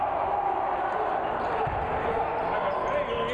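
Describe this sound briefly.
Indoor basketball play.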